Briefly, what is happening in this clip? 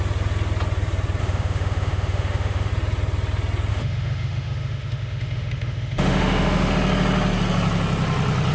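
Tractor engine running at idle with a steady low hum.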